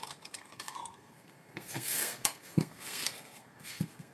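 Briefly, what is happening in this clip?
Small metal reel parts and hand tools clicking, clinking and scraping as an ABU Ambassadeur 4600 CA baitcasting reel is worked on, in irregular taps with a few short rubs.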